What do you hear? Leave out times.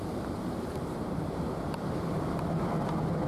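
Twin-engine jet airliners on final approach passing low overhead. The engine noise swells as the first one nears, and a high fan whine drops in pitch as it goes over.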